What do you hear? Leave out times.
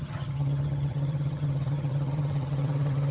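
360 cubic-inch (5.9 L) V8 running steadily.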